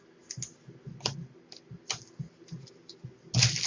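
Trading cards being handled: scattered light clicks and taps, then a loud papery rustle starting about three and a half seconds in.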